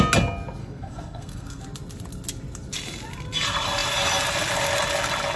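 Egg knocked against the rim of a cast-iron skillet, a sharp double knock with a brief ring a little under half a second in. From about three and a half seconds in, a steady sizzle of egg frying in the hot pan.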